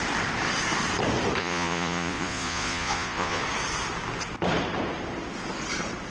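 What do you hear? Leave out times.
Ice hockey skates scraping and carving on rink ice, with sticks and puck knocking; three sharp knocks stand out.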